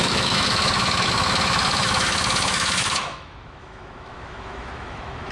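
Impact wrench hammering for about three seconds on a seized bolt, then stopping abruptly. The bolt is stuck fast after decades in place.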